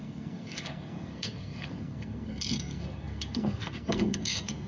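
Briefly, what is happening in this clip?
Socket ratchet clicking and metal tools tapping in irregular short bursts as the bolts holding a Mitsubishi L300 diesel's water pump are undone.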